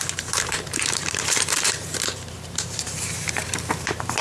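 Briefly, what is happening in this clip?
Plastic of a LEGO polybag crinkling and crackling as it is handled, opened and emptied, in runs of short irregular crackles with brief pauses.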